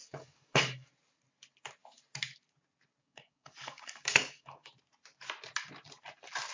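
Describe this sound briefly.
A cardboard hockey card box being torn open and its foil-wrapped packs pulled out and handled.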